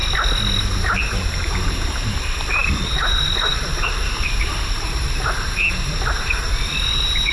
Frogs chirping, Firefly habitat area
Puli Township, 華龍巷164號